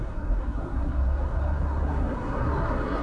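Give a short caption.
A vehicle passing by outdoors.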